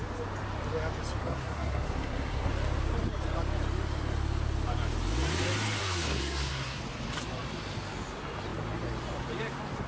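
Car engine idling with a low steady hum, then a single quick rev that rises and falls about halfway through.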